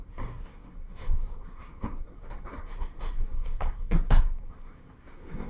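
Trading cards and card packaging being handled and set down on a counter: a series of light knocks, clicks and rustles, with no steady rhythm.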